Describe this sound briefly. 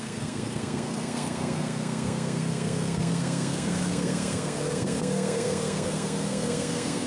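A steady engine-like hum that slowly grows louder.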